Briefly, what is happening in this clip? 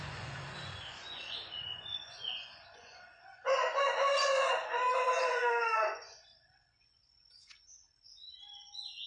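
White-rumped shama singing.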